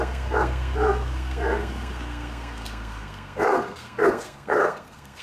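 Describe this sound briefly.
A dog barking over and over: a few barks first.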